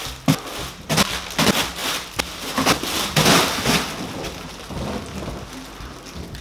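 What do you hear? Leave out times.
Plastic packaging crinkling and rustling as plastic-wrapped dresses are pulled out of a cardboard box.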